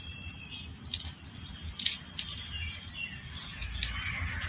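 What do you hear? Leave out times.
Insects calling in a steady, high-pitched chorus without a break.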